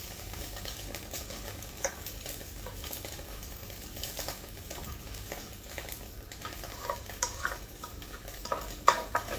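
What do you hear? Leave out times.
A metal spoon scraping and clinking against a stainless steel pot and pan as thick, wet glutinous rice mixture is scooped out and spread.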